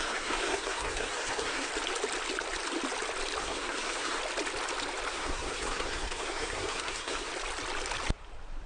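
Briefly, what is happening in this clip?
A shallow desert stream trickling over sand and rocks, a steady rushing hiss.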